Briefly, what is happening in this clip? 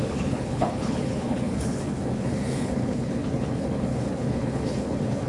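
Inside an electric local train's passenger car: a steady low rumble while it creeps along at reduced speed for high winds.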